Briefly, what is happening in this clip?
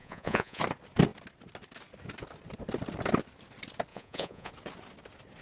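Spring clamps and a bar clamp being put on and tightened against wooden boards: irregular clicks, knocks and clatter.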